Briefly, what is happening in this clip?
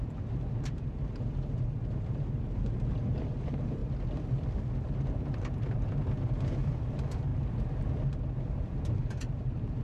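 Vehicle driving on a gravel road, heard from inside the cab: a steady low drone of engine and tyres on gravel, with occasional sharp clicks.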